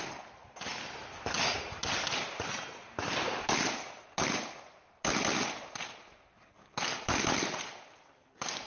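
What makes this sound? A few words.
gunshot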